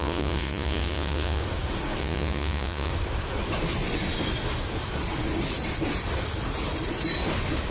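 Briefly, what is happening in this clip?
Freight train of coal gondola cars rolling past at close range: a steady, loud rumble of steel wheels on rail, with recurring clicks as the wheels cross the rail joints.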